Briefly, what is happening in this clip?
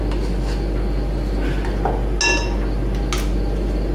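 Measuring spoons and small cups clinking against a ceramic mixing bowl as baking ingredients are spooned in. It is a few separate clinks.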